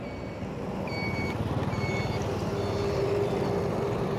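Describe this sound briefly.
Steady road noise of a vehicle moving along a highway: engine, tyres and rushing air.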